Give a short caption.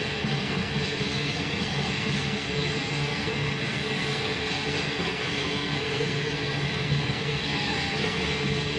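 Freight train cars rolling steadily past a grade crossing, a continuous rumble of steel wheels on the rails.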